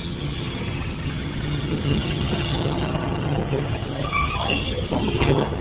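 LiAZ 5292.22 city bus standing at a stop with its engine running, a thin high whine about a second in, then a loud hiss of compressed air from its pneumatic system lasting about two seconds, around the middle.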